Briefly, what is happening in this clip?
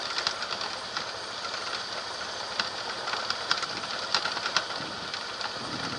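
Ride noise from a motorcycle on a rough dirt road, heard through a bike-mounted camera: a steady hiss with frequent small clicks and knocks from bumps.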